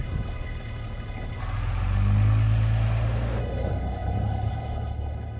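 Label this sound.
pickup truck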